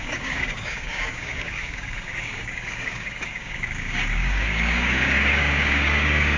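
Vehicle engine and road rumble heard from inside the vehicle on a rough dirt track. About four and a half seconds in, the engine revs up, rising in pitch and getting louder, then holds at the higher revs.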